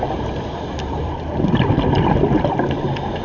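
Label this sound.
scuba bubbles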